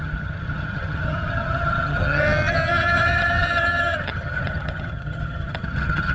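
Wind rushing over the on-board microphone and the rumble of a Bolliger & Mabillard hyper coaster train at speed, with a rider letting out one long scream for about two seconds near the middle and fainter shouts around it.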